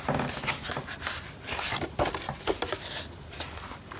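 Card stock rustling and tapping as a folded pop-up card is handled, closed and pressed flat by hand: scattered light rustles and clicks, thinning out near the end.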